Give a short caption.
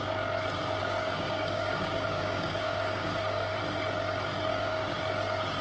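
Electric citrus juicer running, its motor spinning the reamer with a steady hum while orange halves are pressed down under the lever lid.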